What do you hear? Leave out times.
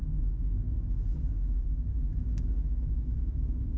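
Steady low road rumble inside a moving car's cabin, engine and tyre noise at an even level as the car drives along.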